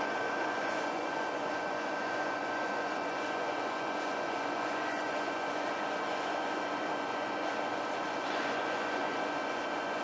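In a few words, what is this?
band saw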